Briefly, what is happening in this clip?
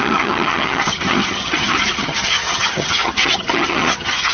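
Water jet from a garden hose spray wand hitting wet dogs, wooden boards and a plastic kiddie pool: a continuous hiss of spray and splashing, broken by many sharp clicks and knocks.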